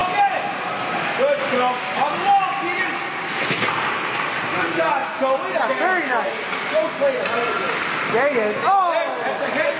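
Several voices calling and shouting over one another, echoing in an ice rink, with a few sharp knocks from the play on the ice.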